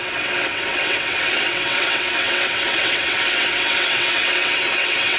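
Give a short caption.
Noise riser effect playing from FL Studio Mobile: a filtered, reverb-soaked white-noise hiss that swells steadily louder, a build-up for a DJ remix.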